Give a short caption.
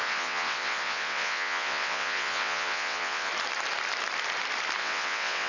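Concert-hall audience applauding steadily and continuously.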